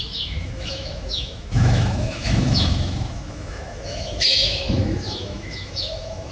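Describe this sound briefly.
House sparrow chirping: many short, high chirps.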